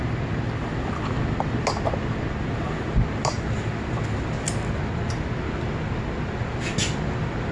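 Light clicks and taps of a hand tool and small parts on the CRF250R's aluminium cylinder head while valve spring cotters are fitted, with a sharper click and a low thump about three seconds in, over steady low background noise.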